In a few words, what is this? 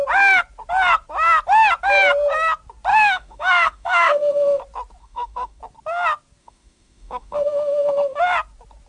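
chicken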